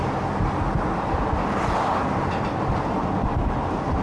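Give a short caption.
Steady rumble and wind noise of a car driving at speed, heard from inside the moving car, with a handful of sharp knocks spread through it.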